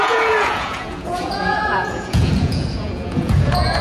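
Volleyball rally on a hardwood gym court: two dull thumps of ball and play, a little over a second apart in the second half, with spectators' voices and a shout at the start.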